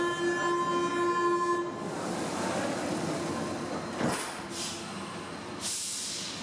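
Door-closing warning buzzer of a Paris Métro MP 89 train, a steady buzzing tone that stops about two seconds in. After it comes the car's steady noise, with a sharp knock about four seconds in and short hissing sounds.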